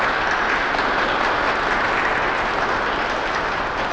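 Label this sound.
applause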